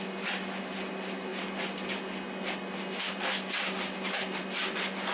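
Paintbrush working acrylic paint in short, irregular swishing strokes, over a steady low hum.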